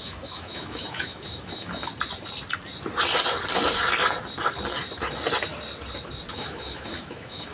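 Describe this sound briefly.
Close-up eating by hand.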